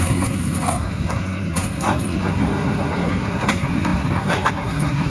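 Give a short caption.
Caterpillar hydraulic crawler excavator's diesel engine running steadily, with scattered short clanks and knocks.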